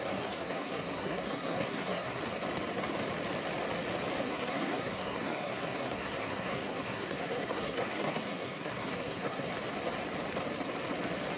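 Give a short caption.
Steady rain falling: an even, unbroken hiss with no distinct drops or changes.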